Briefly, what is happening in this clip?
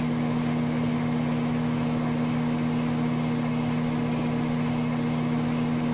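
Microwave oven running: a steady, unchanging hum.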